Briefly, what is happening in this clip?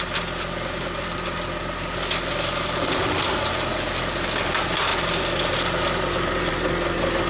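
Kubota B2261 compact tractor's three-cylinder diesel running steadily while its front PTO flail mower shreds brush and undergrowth, with many sharp cracks and snaps of branches and debris striking the flails.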